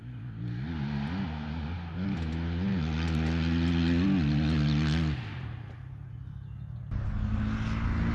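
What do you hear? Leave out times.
Dirt bike engine revving up and falling back again and again as it is ridden hard through the gears.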